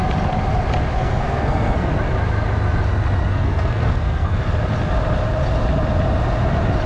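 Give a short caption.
Steady engine and road noise of a moving vehicle, with a faint engine tone that drifts slowly up and down.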